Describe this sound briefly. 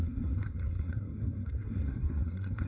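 Steady low wind rumble on a GoPro's microphone while riding a mountain bike fast, mixed with tyre noise and crackle from the bike rolling over concrete.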